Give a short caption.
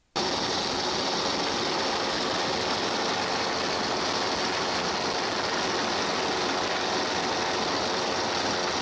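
Steady helicopter engine and rotor noise on aerial footage of the lava.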